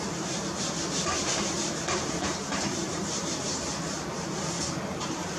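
Handheld eraser wiping marker off a whiteboard: a continuous scrubbing rub of repeated strokes, with a few sharper knocks near the middle.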